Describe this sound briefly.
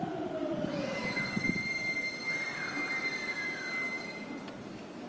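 Electric commuter train pulling into the station: its motor whine falls steadily in pitch as it slows.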